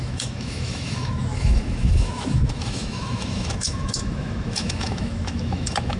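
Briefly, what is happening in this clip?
Scattered light clicks and taps of hand work on an electric dirt bike's frame and its plastic covers.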